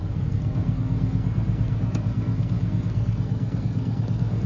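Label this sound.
aircraft engine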